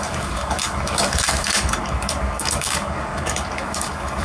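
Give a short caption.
Sticky tape being peeled off a pigeon's wing feathers: faint, scattered crackles and clicks.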